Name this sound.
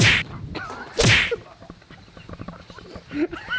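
punch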